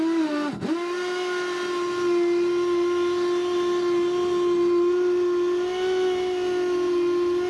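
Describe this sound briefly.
Electric drill spinning a square wooden stick against a clamped chisel, which shaves it round into a dowel: motor whine with the scrape of the blade on the wood.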